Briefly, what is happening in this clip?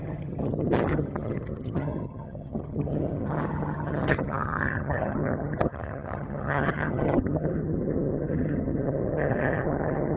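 Sea water rushing and splashing around a surfboard and its action camera in the surf, with scattered sharp splashes and wind on the microphone.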